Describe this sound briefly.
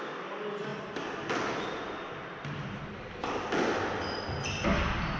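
Squash rally: a dozen or so sharp cracks of the ball off the rackets and walls, each ringing out in the court's hard echo, with short sneaker squeaks on the wooden floor.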